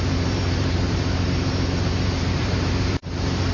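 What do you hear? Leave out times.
Ship engine-room machinery running.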